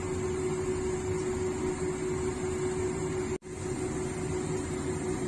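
Steady mechanical hum with a constant low tone, typical of a kitchen exhaust fan running over the stove; it drops out for an instant about three and a half seconds in and resumes unchanged.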